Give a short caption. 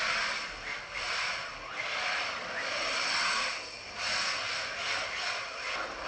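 Brushless MJX Hyper Go H14MK 1/14-scale RC car drifting on a concrete floor: its motor whine surges and eases over and over with the throttle while the drift tires scrub and hiss as it slides through the turns.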